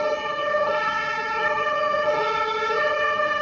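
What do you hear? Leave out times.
German two-tone sirens (Martinshorn) on fire engines, high and low notes alternating, with at least two sirens sounding out of step with each other. They grow louder as the engines pass close by.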